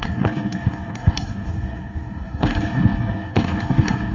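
Fireworks going off: a string of sharp, irregular bangs, loudest about two and a half and three and a half seconds in, with fainter crackles and pops between them.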